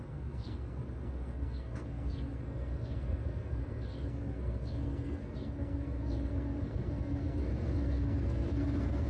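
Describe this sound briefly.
Amtrak diesel-hauled passenger train approaching with a rumble that grows steadily louder.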